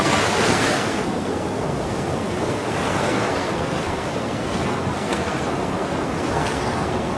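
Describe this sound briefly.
Small waves washing onto a sandy beach.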